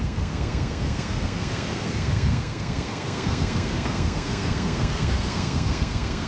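Ocean surf breaking and washing up a sandy beach as a continuous hiss that swells and eases. Under it is a deep, choppy rumble of wind buffeting the microphone.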